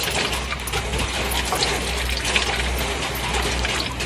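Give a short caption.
A pack of Akbash dogs eating, with scattered small crunching and chewing clicks over a steady hiss and a low rumble.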